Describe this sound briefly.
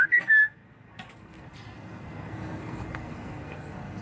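Goats bleating.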